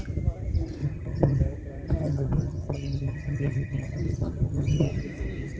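Open-air cricket practice ambience: several sharp knocks, a high quavering call that steps down in pitch twice in the second half, and faint voices in the background.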